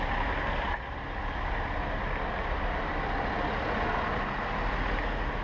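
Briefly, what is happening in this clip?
Dense city traffic heard from a bicycle's handlebar-mounted action camera: buses, cars and taxis running and idling close by, over a steady low rumble.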